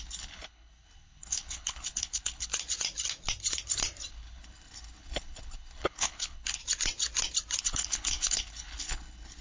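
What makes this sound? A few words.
scissors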